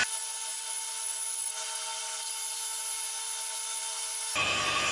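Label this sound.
table saw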